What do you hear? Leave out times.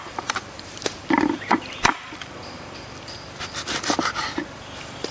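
Cleaver chopping a raw chicken leg on a round wooden chopping block: irregular sharp knocks.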